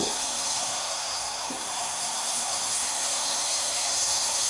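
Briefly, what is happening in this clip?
Vacuum cleaner running steadily with a steady whine, sucking the air out of a Ziploc freezer bag through a narrow 3D-printed nozzle.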